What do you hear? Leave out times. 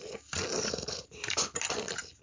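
Plastic Lego pieces clicking and rattling as the figures are grabbed and moved.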